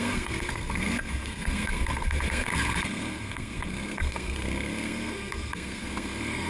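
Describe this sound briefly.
Can-Am Renegade 800 ATV's V-twin engine, heard from on board, revving up and down as it is ridden, with frequent sharp clicks and rattles over the engine, thickest in the first two-thirds.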